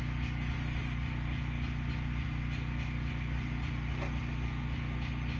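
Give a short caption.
Tri-fuel portable generator engine running at a steady speed with a low, even hum, still without load before the transfer puts the house and batteries on it.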